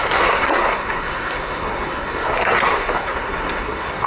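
Shallow river water sloshing and splashing around a person's legs as they wade, in three separate bursts.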